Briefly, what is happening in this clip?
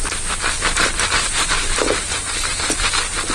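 Fingers and a wire scalp massager rubbing through a mannequin's wig hair close to the microphone: a continuous dense crackling and rustling, with an occasional louder knock.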